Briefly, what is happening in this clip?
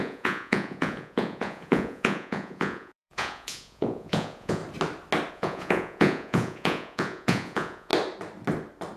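Irish dance hard shoes beating a wooden floor in quick, even clicks and stamps of drill steps.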